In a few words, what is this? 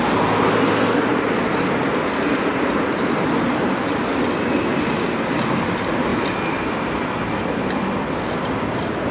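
bicycle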